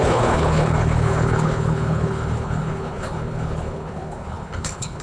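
Metal spoon clinking against a glass bowl a handful of times near the end. Before that, a low steady hum with a rush that fades away over the first few seconds.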